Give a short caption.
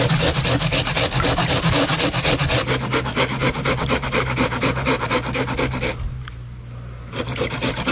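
Onion being grated on a hand-held metal grater.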